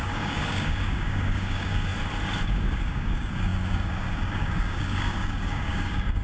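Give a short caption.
Kubota DC108X rice combine harvester running, a steady diesel engine drone under the noise of its working machinery.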